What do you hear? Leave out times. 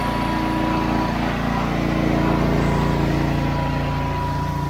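Honda IGX800 V-twin engine on a pressure-washer rig running steadily under load from a surface cleaner.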